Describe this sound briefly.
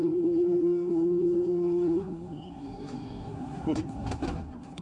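Alstom Citadis tram's door-closing warning tone.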